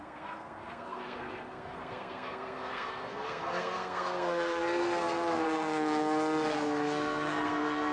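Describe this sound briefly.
Giant-scale CAP-232 RC aerobatic plane in flight, its 3W 684 engine and propeller running through throttle changes.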